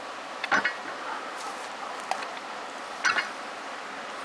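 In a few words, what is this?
knocking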